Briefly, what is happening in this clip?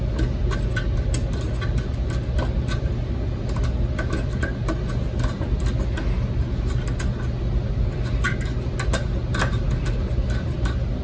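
Small, scattered metal clicks and taps of a screwdriver and small wrench working screws on a microwave down converter's metal chassis.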